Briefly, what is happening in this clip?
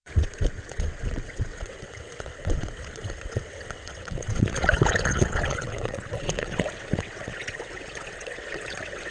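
River water sloshing and gurgling against and into a cardboard boat's hull, heard from inside the hull, with irregular bumps and knocks.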